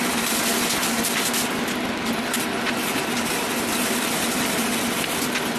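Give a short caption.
Desktop CO2 laser engravers and their duct exhaust fans running steadily: an even hum with a constant low tone through it, dotted with small clicks and rustles of parts being handled.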